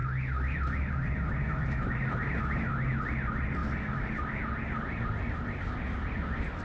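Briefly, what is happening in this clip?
Car alarm siren warbling.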